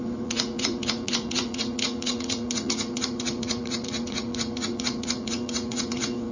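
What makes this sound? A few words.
hobby knife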